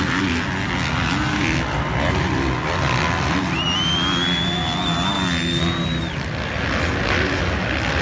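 Several motocross bikes' engines running and revving on the track, a dense, shifting engine noise with pitch that rises and falls as riders work the throttle. A high whine rises and holds for a couple of seconds midway.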